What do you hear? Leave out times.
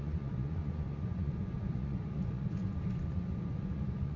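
Steady cabin noise inside a Boeing airliner on approach: a low rumble of jet engines and rushing air with a faint steady whine above it, easing slightly in level.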